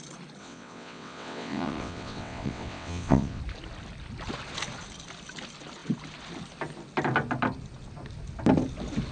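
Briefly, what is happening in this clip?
Irregular knocks and bumps against the boat, with water splashing, while a large blue catfish is fought alongside the boat on a bent rod.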